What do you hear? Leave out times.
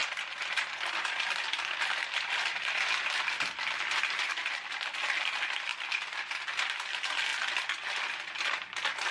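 Ice cubes rattling hard inside a bottle of creamer drink that is being shaken continuously, a fast dense clatter.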